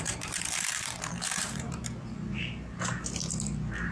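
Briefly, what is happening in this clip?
Candy sprinkles showered onto a metal tray of chocolate-glazed donuts.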